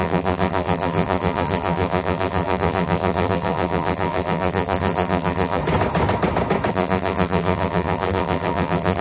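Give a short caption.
ES3 computerized embroidery machine stitching a design, a fast, even needle rhythm over the hum of its motor.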